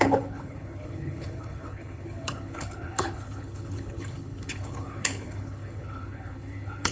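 A spatula stirring marinated mutton pieces in a metal pressure cooker: wet squelching of the meat with sharp clacks of the spatula against the pot every second or two, over a steady low hum.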